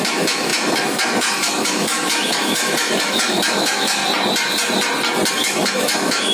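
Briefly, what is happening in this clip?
Two flat steel kothu-parotta blades beating rhythmically on a flat iron griddle as the parotta is chopped up.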